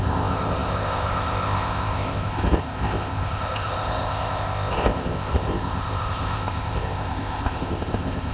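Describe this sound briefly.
Triumph TR4 race car's four-cylinder engine under hard use, heard from inside the cockpit, its note falling and rising several times through the gears and corners.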